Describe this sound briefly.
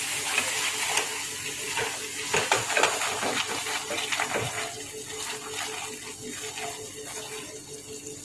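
Peanut butter sauce sizzling and bubbling in a non-stick frying pan.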